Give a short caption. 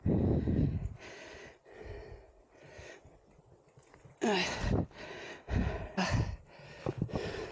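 A man panting hard from exertion, with a steady run of heavy breaths.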